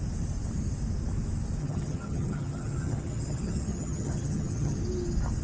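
Steady outdoor ambience: an even high-pitched hiss over a low, wind-like rumble, with no distinct events.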